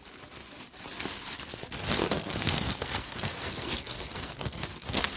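Clear plastic poly bag crinkling and rustling as a nylon bag is handled and pulled out of it, in an irregular run of crackles that grows louder about one and a half seconds in.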